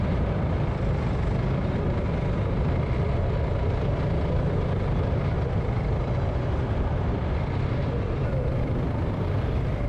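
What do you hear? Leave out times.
Go-kart engine running steadily under racing load, heard from on board the kart.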